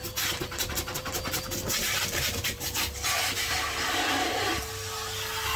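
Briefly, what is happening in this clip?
Henry HVR200 620 W cylinder vacuum cleaner running with a steady motor whine and rushing suction. Its floor tool and hose scrape and knock against the floor as they are moved about.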